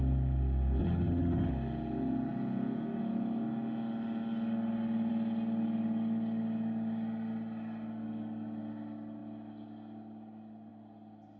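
Steady engine drone with several held tones. A deep rumble under it drops away about two and a half seconds in, and the drone fades out toward the end.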